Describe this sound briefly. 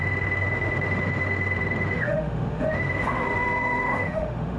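Stepper motors on a DIY CNC router driving the gantry through a run of moves: a steady high whine over a rumble.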